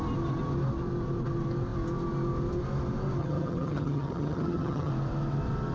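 MINI rally car's engine running hard at speed, heard from inside the cockpit, its pitch shifting a few times as the revs change.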